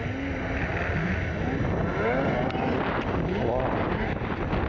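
Racing snowmobile engines revving up and down as the sleds take the snocross jumps, with the pitch rising and falling again and again.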